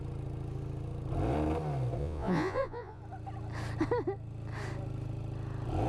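Benelli 302S's 300 cc parallel-twin idling in neutral while the throttle is blipped in several short revs, each rising and falling in pitch, with the busiest burst about two and a half seconds in.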